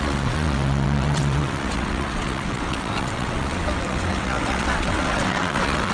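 City road traffic: a steady low rumble of vehicles on the street, with a steady engine hum in the first couple of seconds.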